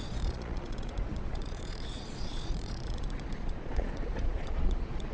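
Large spinning reel being cranked by hand, giving irregular runs of fast light ticks, over wind buffeting the microphone and small waves washing against jetty rocks.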